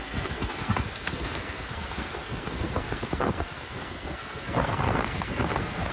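Wind buffeting the microphone in strong irregular gusts, with the beach shade's large fabric canopy flapping and rustling as it is lowered.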